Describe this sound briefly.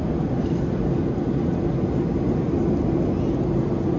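Steady, loud drone of a moving vehicle heard from inside.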